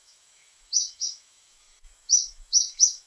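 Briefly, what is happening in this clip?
Birds chirping in the forest canopy.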